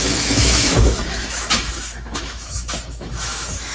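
A steady hiss cuts off with a soft thump about a second in, followed by a few faint scattered clicks and knocks.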